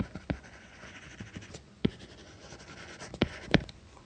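Stylus nib tapping and sliding on a tablet's glass screen while handwriting, with several sharp taps as the tip touches down, the loudest two near the end, over a faint scratching between strokes.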